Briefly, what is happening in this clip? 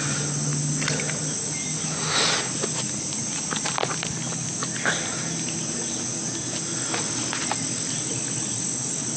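Steady, faint chorus of insects with a few scattered clicks and knocks.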